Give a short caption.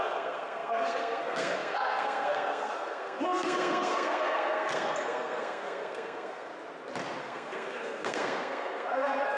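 Futsal players shouting to one another in a reverberant sports hall.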